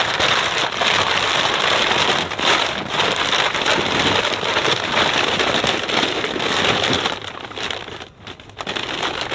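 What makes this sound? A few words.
tent fabric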